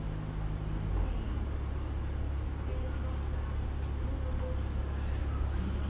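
A steady low rumble under a faint background hiss.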